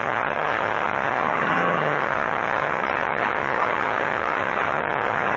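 Audience applauding a recited couplet, a steady wash of clapping, with a man's voice calling out briefly about one and a half seconds in.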